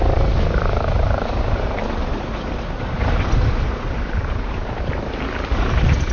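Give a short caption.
Wind buffeting the microphone on a fast mountain bike descent, with the tyres rumbling and rattling over the trail, rising and falling as the ride goes.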